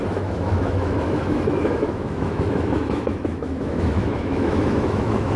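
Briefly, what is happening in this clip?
A freight train's flatcars loaded with garbage containers rolling past close by: steel wheels running steadily on the rails with a continuous rumble and clatter.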